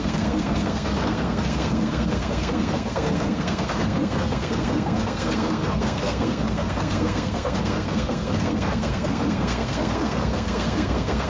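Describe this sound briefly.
Traditional stone grinding mill in operation: the wooden gearing and millstones run with a steady low rumble and a continuous fast rattle, the kind the vibrating feed shoe under the grain hopper makes.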